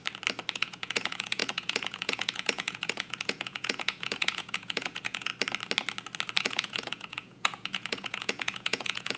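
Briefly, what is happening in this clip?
Fast, continuous typing on a KBD67 Lite mechanical keyboard (ABS case, polycarbonate plate, no case or switch foam) fitted with JWICK black linear switches with full nylon housings. Early on the switches have only their stock factory lube; later they are lubed with Krytox 205g0 and fitted with Deskeys films.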